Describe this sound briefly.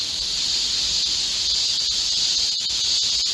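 A steady, high-pitched chorus of cicadas over the even hiss of rain falling on forest trees.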